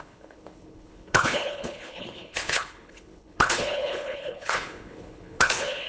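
Spring-loaded toy pistol firing foam darts, three shots about two seconds apart. Each shot is a sharp snap that trails off over most of a second, and after the first two a fainter knock follows about a second later.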